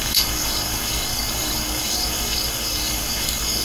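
A pause in a spoken monologue: faint steady background hum and hiss from the recording, with a short sharp click about a third of a second in and another just before the end.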